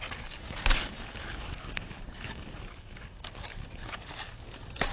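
Leaves rustling and hands working among a pointed-gourd vine as the gourds are picked, with a sharp snap about half a second in and another near the end.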